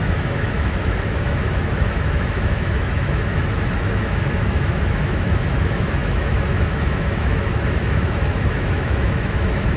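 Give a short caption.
Steady flight-deck noise of an Airbus A350 in flight: an even, unbroken rush of airflow and engine noise, heaviest in the low end.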